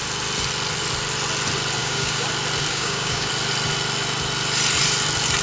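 Electric sheep-shearing machine running with a steady hum as the handpiece cuts through a ram's fleece.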